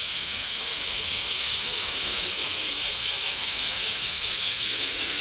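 Chorus of cicadas: a loud, steady high-pitched buzz with a fast, even pulsing.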